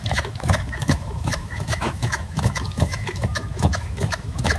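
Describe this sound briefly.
Grey horse's hooves striking a dirt arena in a collected dressage trot.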